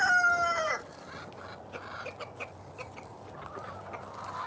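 Rooster crowing: the long held end of the crow falls in pitch and cuts off about a second in. Then quieter, with scattered faint clicks from the chickens about the yard.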